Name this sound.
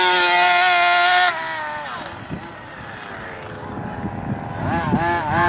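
RC car engine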